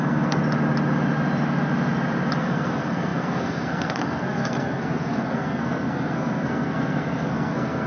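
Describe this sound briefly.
Diesel route bus running, heard from inside the cabin: steady engine and road noise whose engine note rises and falls, with light rattles and clicks from the bus's fittings.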